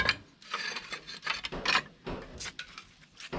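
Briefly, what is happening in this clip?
Fired clay roof tiles knocking, clinking and scraping against one another as they are lifted off a stack and handled, in a series of irregular sharp knocks.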